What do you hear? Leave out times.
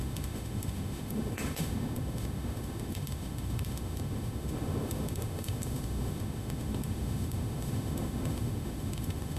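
Wood campfire of stacked logs burning, with a steady low rumble of flame and scattered sharp crackles and pops from the wood.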